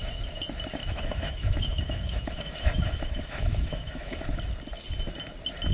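Footsteps and rustling through tall dry grass: irregular footfalls with stems brushing against legs and the camera.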